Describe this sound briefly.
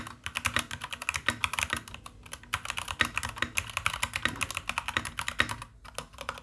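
Fast typing on an E-DRA EK384W v2 mechanical keyboard with Gateron Red linear switches and PBT double-shot keycaps: a quick, steady stream of key clacks broken by a few short pauses. The switches and stabilizers are unlubricated, and the reviewer finds the stabilizers well finished but the spacebar still a little rattly.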